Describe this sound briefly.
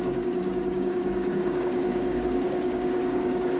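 LG F4DV509S0E washer-dryer spinning its empty drum on a high-speed spin cycle: a steady machine hum with a steady high-pitched whine over it.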